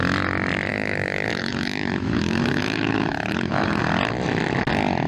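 Motocross dirt bikes racing past at full throttle. The engines rev hard, their pitch rising and falling with throttle and gear changes.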